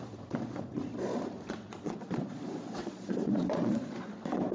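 Cardboard box and polystyrene packing being handled and pulled out: rustling and scraping with scattered knocks, busier toward the end, where the loudest knock falls.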